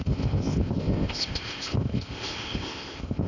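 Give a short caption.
Wind buffeting a body-worn camera's microphone as an uneven low rumble, with short knocks and rustles from the camera and the officer's clothing moving.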